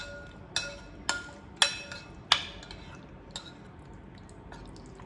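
A metal spoon clinking against a glass bowl while stirring raw chicken pieces into a marinade: about six sharp clinks, each ringing briefly, at uneven intervals, then quieter stirring near the end.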